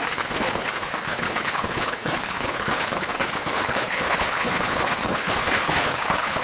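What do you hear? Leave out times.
A long chain of firecrackers going off: a dense, unbroken rapid-fire crackle of bangs that runs on without pause.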